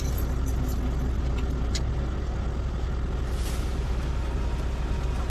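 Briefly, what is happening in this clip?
Steady low rumble of a parked semi truck's idling diesel engine, heard inside the cab. Scattered clicks and knocks of things being handled in the cab come over it.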